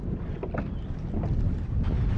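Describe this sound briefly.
Wind buffeting the microphone on the deck of a small sailboat, with water moving around the hull.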